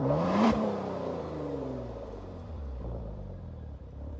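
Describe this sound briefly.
2016 Maserati Ghibli S Q4's twin-turbo V6 through its stock exhaust in Normal mode.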